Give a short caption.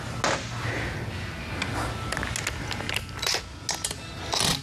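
A string of irregular sharp metallic clicks and clinks: tools and fasteners being handled while a Harley Twin Cam engine is unbolted during teardown, with a low steady hum behind.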